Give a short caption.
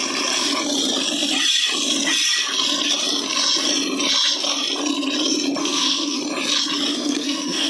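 Milk being squirted by hand into a metal pot: two streams hit the metal and the frothing milk in a steady, loud rushing hiss.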